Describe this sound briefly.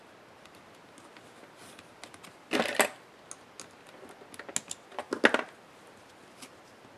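Hands working on an opened laptop with a small screwdriver. Scattered clicks, taps and brief scrapes come from the tool and small plastic and metal parts being handled on the bench.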